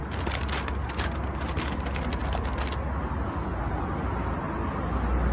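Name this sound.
newspaper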